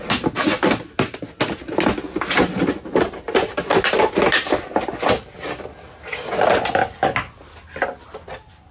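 A plastic milk jug being stabbed and cut with a Protech TR3-MC1 knife: a dense run of sharp clicks, knocks and crackles of the plastic, thinning out about eight seconds in, with one more short cluster of knocks near the end.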